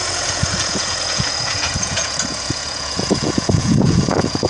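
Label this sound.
tractor engine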